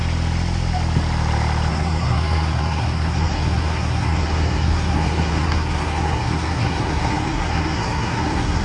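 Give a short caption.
A combustion engine running steadily.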